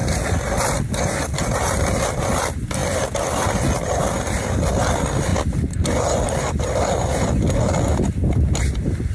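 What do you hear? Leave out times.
Hand ice auger cranked round and round, its blades grinding and scraping as they bore a fishing hole through lake ice.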